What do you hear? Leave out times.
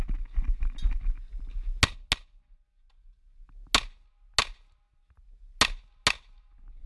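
Pistol fired rapidly during a practical shooting stage, mostly in quick pairs of shots (double taps) with short gaps between groups. Noisy stretches come between some groups of shots.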